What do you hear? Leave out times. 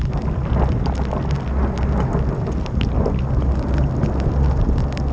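Wind buffeting the microphone of a camera on a moving bicycle in the rain, a heavy low rumble, with raindrops ticking sharply and irregularly against the camera and a hiss of rain and wet road.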